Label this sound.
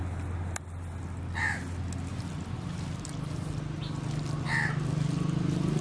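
crow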